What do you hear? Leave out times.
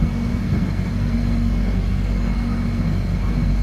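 Cabin noise inside the Soekarno-Hatta airport line's electric train running at speed: a steady low rumble of wheels on the track, with a constant hum and a faint steady high whine.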